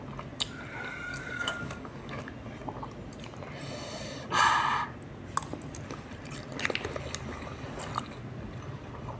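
Close-miked chewing of chicken noodles (mie ayam), with small wet mouth clicks, and one loud slurp of noodles about four and a half seconds in.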